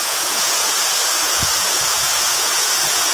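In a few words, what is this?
waterfall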